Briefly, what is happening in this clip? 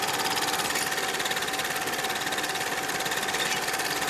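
Super 8 film projector running.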